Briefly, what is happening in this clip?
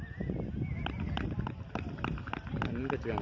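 Wind rumbling on the phone microphone at an outdoor football match, with indistinct voices.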